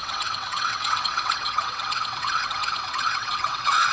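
Timex T122NW alarm clock playing its built-in "brooks" nature sound: a recorded babbling stream through the clock's small speaker, thin with almost no bass. It swells louder near the end.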